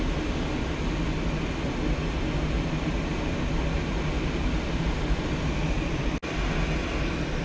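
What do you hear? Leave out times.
Steady rush of air over a glider's canopy heard inside the cockpit in flight.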